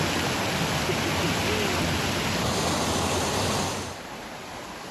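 Mountain stream rushing over rocks, a steady even wash of water noise that drops to a quieter level about four seconds in.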